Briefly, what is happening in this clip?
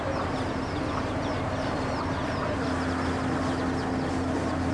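Free-roaming chickens calling, with many short high chirps throughout, over a steady low hum.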